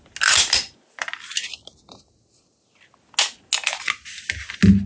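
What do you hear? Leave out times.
Handling noise from a Springfield Echelon 9mm pistol: a paper tag on a string rustling against the frame, and scattered sharp metallic clicks and clacks as the magazine is taken out and the slide is locked back.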